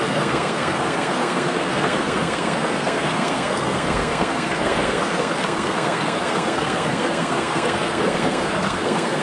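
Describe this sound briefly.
Shallow rocky stream flowing steadily among boulders: a continuous, even sound of running water.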